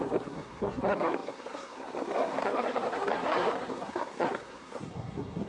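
Wind buffeting the microphone in gusts, a rushing noise that swells and fades about once a second.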